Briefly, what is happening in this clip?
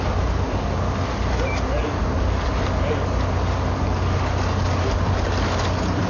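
Steady wind rumble buffeting an outdoor microphone, a deep continuous rumble with a hiss of open-air noise over it.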